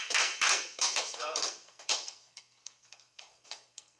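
A small group of people clapping, a short round of applause that thins out to a few scattered claps about two seconds in.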